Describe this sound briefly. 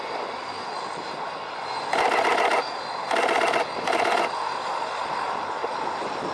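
Aircraft engine running steadily, with a faint high whine over the noise.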